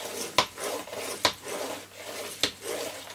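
Paper trimmer's scoring-blade carriage sliding along its rail, pressing a score line into card stock: a scraping rub broken by four sharp clicks about a second apart.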